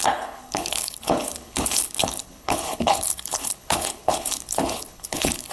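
A metal spoon stirring a wet cottage-cheese mixture in a plastic bowl, beating it to a smooth mass: short clicks and scrapes against the bowl about twice a second, with soft squelching in between.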